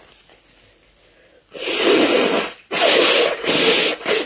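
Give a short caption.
A person blowing their nose hard.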